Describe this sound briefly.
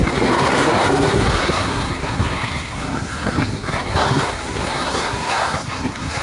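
Wind rushing over the microphone while skiing downhill.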